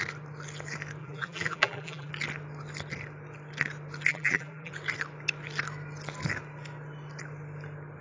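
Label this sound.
freezer frost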